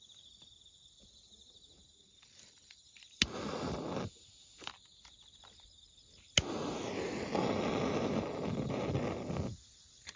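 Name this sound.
lighter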